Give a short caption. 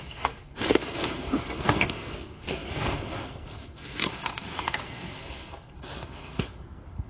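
Clear plastic trash bags rustling and crinkling as they are handled and pushed aside inside a metal dumpster.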